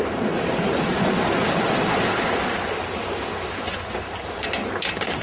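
Sea water washing past a sailboat's hull with light wind on the microphone, swelling about one and a half seconds in, then a few sharp clicks near the end.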